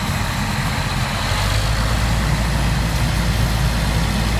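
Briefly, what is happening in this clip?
Four-wheel-drive tractor's diesel engine running steadily while pulling an air drill.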